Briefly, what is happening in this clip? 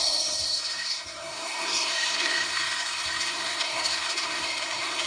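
Wood router running as the spindle of a CNC mill, its 1/4-inch bit carving plywood.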